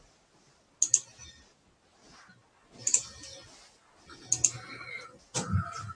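A few sharp, scattered clicks and taps, about four over several seconds, with faint background noise between them.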